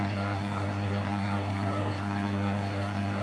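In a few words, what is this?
lathe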